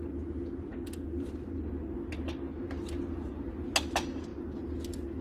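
A steady low hum with scattered light clicks and a sharper click about three and a half seconds in.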